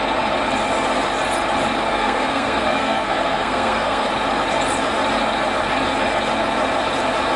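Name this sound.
lathe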